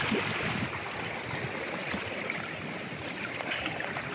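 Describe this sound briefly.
Choppy seawater sloshing and washing, with a few small splashes from a hooked sea bass thrashing at the surface.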